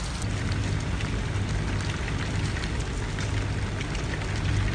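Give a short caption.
Steady rain falling, with scattered ticks of drops striking hard surfaces.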